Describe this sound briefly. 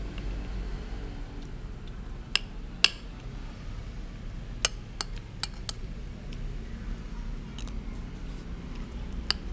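Metal spoon clinking and scraping against a glass plate and a plastic bowl while scooping rice and fish.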